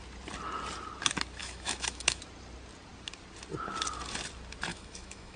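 Scattered dry crackles and clicks, densest about one and a half seconds in, with a short animal call that repeats about every three seconds.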